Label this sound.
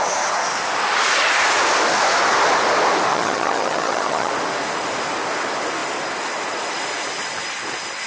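jet engine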